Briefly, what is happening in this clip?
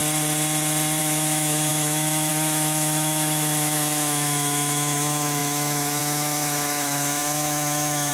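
Husqvarna two-stroke chainsaw running at full throttle, its chain cutting through a large tree stump to rip off a slab. The engine note holds steady and high.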